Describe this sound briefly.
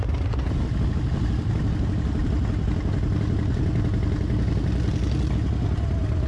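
Harley-Davidson Fat Bob V-twin motorcycle running on the road, a steady low engine rumble mixed with road and wind noise.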